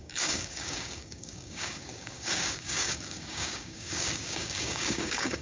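Footsteps and rustling in dry fallen leaves, faint, with irregular light crunches about every second.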